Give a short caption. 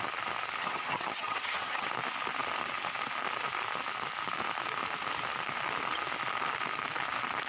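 Steady rain falling: an even hiss thick with the fine ticks of drops, with a faint steady thin tone beneath it.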